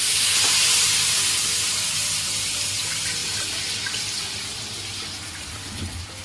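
Thin besan (gram flour) batter poured into hot mustard oil in a kadhai, sizzling loudly. The sizzle starts suddenly and slowly dies down, and there is a short knock just before the end.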